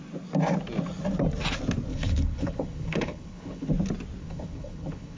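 Sharp knocks and clicks of fishing gear being handled aboard a plastic fishing kayak, several strokes a second or so apart, over a steady low rumble.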